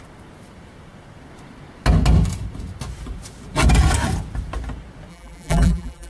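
WWII German M40 steel helmet shell knocking against a hard surface as it is handled: three dull knocks, the middle one the longest.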